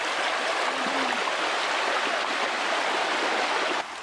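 Fast muddy stream water rushing steadily around a wader's legs, which drops off abruptly to a much quieter background near the end. A brief low call sounds about a second in.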